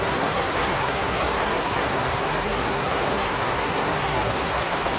Outdoor Ambience - - Stereo Out
Subtle and general external atmosphere
Ambience, ambient, atmos, atmosphere, field-recording, outdoors, outside, Tone